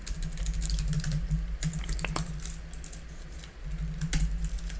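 Typing on a computer keyboard: irregular keystrokes as code is edited, over a low steady hum.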